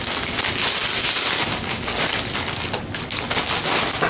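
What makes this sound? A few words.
plastic bag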